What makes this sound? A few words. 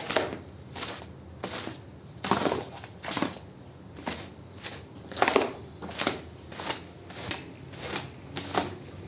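squeegee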